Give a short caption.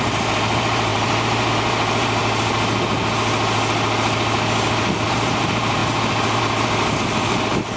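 1999 International digger derrick truck's engine running steadily while its hydraulics raise the boom.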